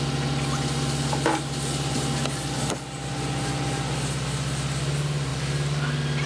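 Engine of a truck-mounted UNIC hydraulic crane running steadily to power the crane, a constant hum. There is a sharp knock about one and a half seconds in and another near three seconds.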